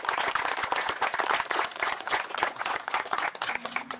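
A crowd of guests applauding, many hands clapping at once, thinning out and dying away near the end.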